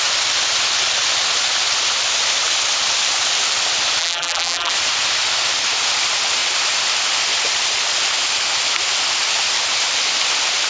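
A modest rainforest waterfall splashing down a rock face into a pool: a steady, unbroken rush of falling water.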